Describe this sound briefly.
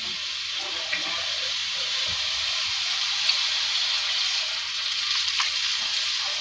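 Spiced vermicelli in hot oil sizzling in a kadhai as water is poured in, with a few light clicks from the metal spoon.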